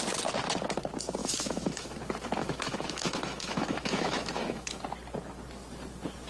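Horse hooves clip-clopping, loudest at first, then sparser and fading away.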